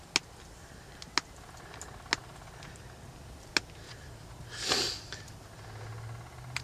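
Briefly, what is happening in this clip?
Antler tine pressure-flaking a stone arrowhead.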